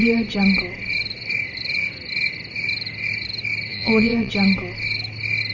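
Crickets chirping steadily: a high, even pulsed chirp repeating about two and a half times a second.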